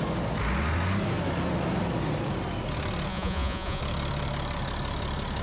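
1999 GMC C6500 truck engine idling steadily, heard close up from the open engine bay. A short rush of noise rises over it about half a second in.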